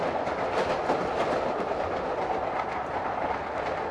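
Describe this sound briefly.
Pacific Electric 'Hollywood' interurban car running along the track, heard from inside just behind the motorman: a steady rumble with a quick, uneven clicking of wheels over rail joints.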